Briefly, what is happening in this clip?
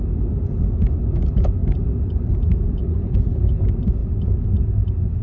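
Car cabin noise while driving: a steady low rumble of engine and road, with scattered light clicks and ticks throughout.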